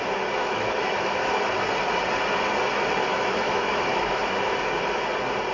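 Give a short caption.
BULIN BL100-T4 multi-fuel stove's pressurised burner running on kerosene, a steady hiss as the flame is turned down.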